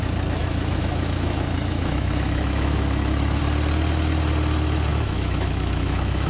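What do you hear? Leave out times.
Case 450C crawler dozer's diesel engine running steadily as the machine is operated and driven.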